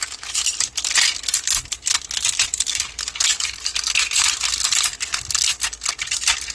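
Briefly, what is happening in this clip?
Hard plastic parts of a Tobot transforming toy car clicking and clacking as they are twisted, folded and snapped into robot form.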